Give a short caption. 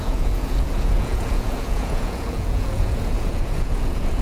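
Steady low rumble of wind on the microphone and of tyres on the road during a bicycle ride.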